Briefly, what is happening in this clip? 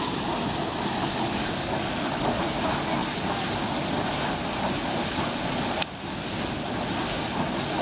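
Steam venting from a volcanic geyser pit at Taal Volcano.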